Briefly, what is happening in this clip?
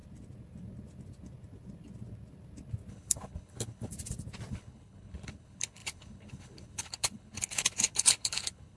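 Pen and coloured-pencil strokes scratching on paper over a wooden desk: a steady run of short, light scratches.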